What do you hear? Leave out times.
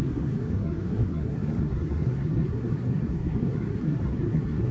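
Steady low rumble inside the cabin of a Boeing 787-9 taxiing on the ground: the engines running at low taxi thrust, heard through the fuselage, with the landing gear rolling over the taxiway.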